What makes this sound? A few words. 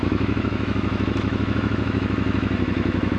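motorcycle engine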